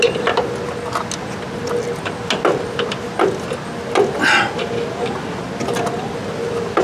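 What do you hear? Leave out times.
Wrench turning a threaded black iron pipe elbow onto a garden tractor's oil drain tube: irregular metal clinks and knocks, a dozen or so, over a faint steady hum.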